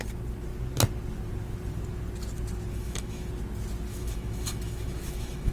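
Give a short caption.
2016 Platinum baseball trading cards being handled and flipped through a stack, making scattered light clicks and slaps of card stock over a faint steady hum.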